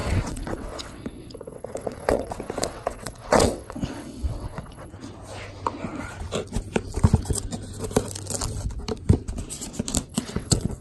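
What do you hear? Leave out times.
Clear plastic shrink wrap being torn and crinkled off a cardboard trading card box, with handling rustles and a few sharp knocks of the box.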